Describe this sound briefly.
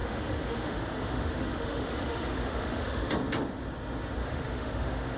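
Brazing torch flame hissing steadily on the copper joints of a liquid-line filter drier, heating them to unsweat the old drier, over a steady low hum. A few sharp clicks and knocks come through.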